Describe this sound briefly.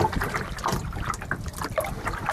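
Kayak being paddled on a lake: water splashing and dripping off the paddle, with irregular knocks.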